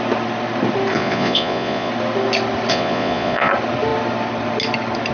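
Glass bottles handled and set down on a bar counter while a drink is poured: a few small clicks, a sharp clink about three and a half seconds in and a smaller one about a second later.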